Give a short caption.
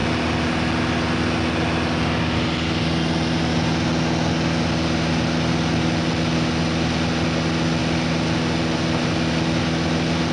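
Light propeller aircraft's piston engine and rushing airflow heard from inside the cabin: a steady, loud drone with a low hum under a broad hiss.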